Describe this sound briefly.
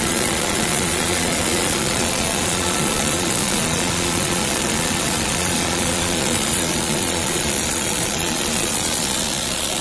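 Tsugami SS20 Swiss-type CNC lathe running with a steady mechanical hum.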